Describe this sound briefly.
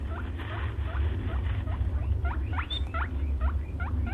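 A hare squeaking: rapid runs of short, high-pitched squeaks and chirps over a low steady hum.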